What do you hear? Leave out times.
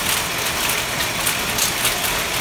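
Apple washing and sorting conveyor line running: a steady mechanical hum and hiss with light, irregular clicking.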